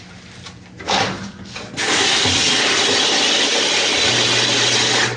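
Dishwasher spray arms spraying water inside the tub: a steady hiss for about three seconds, starting and stopping abruptly, with a shorter spurt just before it. The tub has barely filled because soap suds held up the float switch, so the spray has little water and pressure behind it.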